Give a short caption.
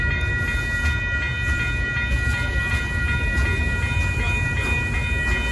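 Freight train boxcars rolling steadily through a railroad crossing, with a continuous rumble of the wheels on the rails. A grade-crossing bell rings steadily over it the whole time.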